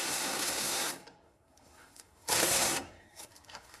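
Power tool spinning a 9/16 socket to run down and tighten the flange nuts on a U-bolt around a leaf spring. It runs steadily, stops about a second in, then runs again briefly about two and a half seconds in.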